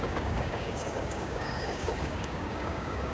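Schindler 9300AE escalator running, heard from on board: a steady, even low rumble of the moving steps and drive, with a few faint ticks.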